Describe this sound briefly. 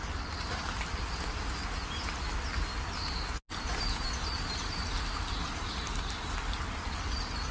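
Steady hiss like falling rain, with faint irregular high chirping over it.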